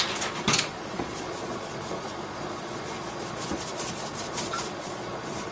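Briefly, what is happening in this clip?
Plastic spice shakers being shaken and handled over a cooking pot: several short bursts of clicking rattles, some with a light knock, separated by quiet pauses.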